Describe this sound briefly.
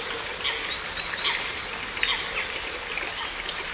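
Outdoor nature ambience: small birds chirping and calling here and there over a steady faint hiss.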